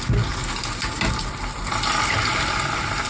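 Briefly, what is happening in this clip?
Beaten egg sizzling in a hot oiled rectangular tamagoyaki pan, with chopsticks knocking and scraping against the pan as the omelette is rolled.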